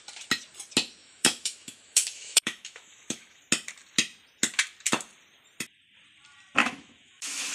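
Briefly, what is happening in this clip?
Sharp, irregular knocks of a knife blade striking small sea snail shells on a wooden block, cracking them.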